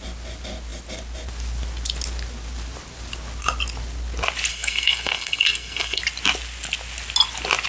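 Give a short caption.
A person chewing grilled pineapple, with many small crunching clicks.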